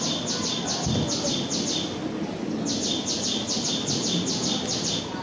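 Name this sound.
insect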